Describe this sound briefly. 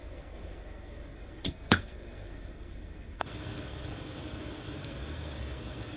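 A low steady rumble with a handful of sharp cracks and snaps.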